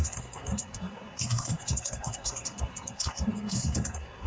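Computer keyboard typing: faint quick runs of keystrokes, coming thick and fast from about one and a half seconds in.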